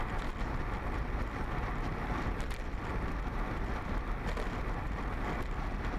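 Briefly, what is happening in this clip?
Steady wind rush on the microphone of a camera riding along on a racing bicycle at speed, mixed with tyre and road noise and a few faint knocks.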